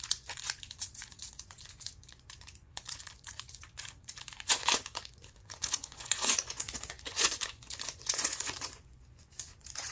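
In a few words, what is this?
card pack wrapper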